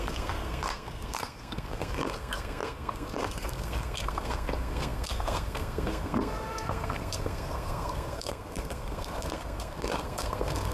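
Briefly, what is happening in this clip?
Close-miked eating sounds of a person chewing mouthfuls of shrimp pulao taken by hand: wet chewing and lip smacks with many short, sharp clicks, over a steady low hum.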